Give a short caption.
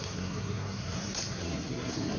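Outdoor ambience: a steady low rumble under distant human voices, with faint high bird chirps and three sharp clicks.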